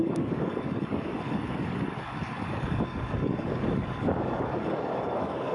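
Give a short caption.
Gulfstream G650ER's twin Rolls-Royce BR725 turbofan engines running at low taxi power as the jet taxis, a steady rushing jet noise.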